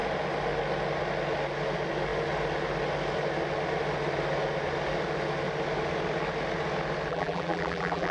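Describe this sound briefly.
Freight train of log-laden open wagons rolling past behind an LE5100 electric locomotive.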